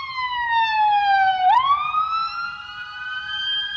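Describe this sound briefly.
Emergency vehicle sirens wailing.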